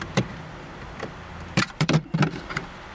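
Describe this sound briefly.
Plastic clicks and knocks from a phone being handled in a windshield phone mount, with two single clicks early.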